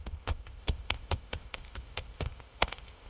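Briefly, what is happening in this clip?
Hand-held stone pestle pounding and grinding acorns in a granite bedrock mortar hole: a quick run of stone-on-stone knocks with crunching and scraping of the acorn meat.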